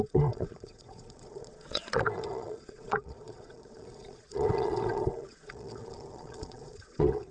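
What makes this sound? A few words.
water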